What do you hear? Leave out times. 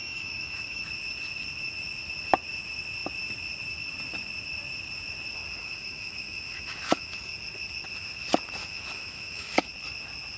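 Cleaver slicing bell peppers on a wooden chopping block, with about seven sharp knocks of the blade on the wood in the first two-thirds. Under them, insects keep up a steady high trill.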